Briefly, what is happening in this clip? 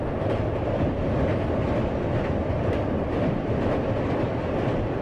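Passenger train running at speed, heard from on board: a loud, steady rumble of wheels on rail with a clickety-clack of rail joints.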